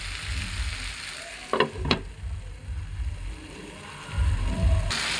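Vegetables sizzling as they fry in a nonstick pan. About one and a half seconds in, a glass lid is set on with two quick clinks, and the sizzle turns quieter and duller under it, then comes back at full strength near the end.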